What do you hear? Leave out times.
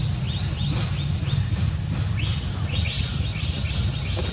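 Outdoor ambience: a steady high-pitched insect drone.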